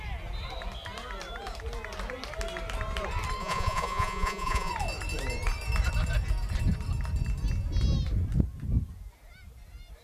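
Spectators at a youth football game shouting and cheering together, several voices overlapping, with one long held call in the middle lasting about a second and a half. The shouting falls away near the end.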